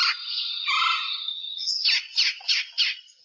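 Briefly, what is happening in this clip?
Recorded red-bellied woodpecker calls played back.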